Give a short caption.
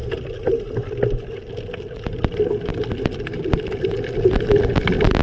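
Underwater sound of a boat engine: a steady hum carried through the water, with gurgling bubbles and scattered clicks.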